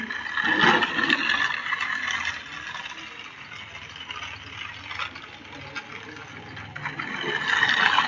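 Battery-powered 1:24-scale toy RC car driving on concrete: its small electric motor whirs while the plastic gears and wheels rattle. It gets louder about a second in and again near the end as the car comes close.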